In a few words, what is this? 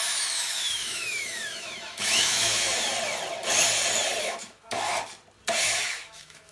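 electric drill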